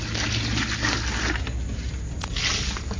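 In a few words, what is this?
fish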